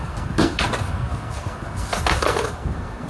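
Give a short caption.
Skateboard wheels rolling on a concrete sidewalk.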